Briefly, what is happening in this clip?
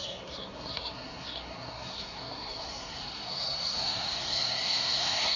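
Twin 70 mm electric ducted fans of an RC Boeing 737 MAX 8 model making a fast low pass.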